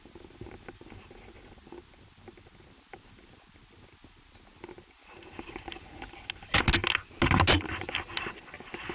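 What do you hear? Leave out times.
Low wind rumble on a hand-held action camera's microphone.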